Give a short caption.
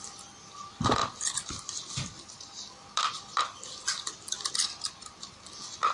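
Irregular sharp clicks and small crunches of pliers working the steel can of an AA alkaline battery as it is peeled open.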